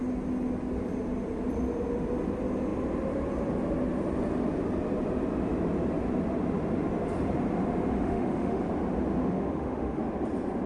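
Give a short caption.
Madrid Metro Series 5500 electric train pulling out of the station and accelerating, a heavy rumble of wheels on rails with a motor whine that rises steadily in pitch as it gathers speed. The sound eases a little as the train enters the tunnel.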